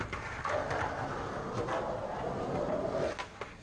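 Skateboard wheels rolling on concrete, a steady rumble with small clicks. Near the end come several sharp clacks of the board as the skater jumps down the stairs.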